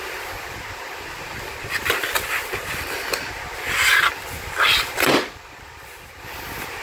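A plastic VHS clamshell case being handled and turned over, with light rubbing and clicking from the plastic. A single sharp knock about five seconds in, the loudest sound, as the case is set down flat on the table.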